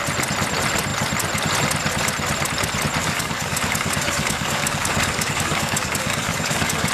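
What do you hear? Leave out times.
Small vintage stationary engines running steadily, with a rapid, continuous firing beat.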